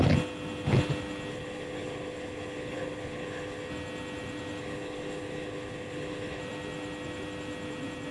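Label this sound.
electrical hum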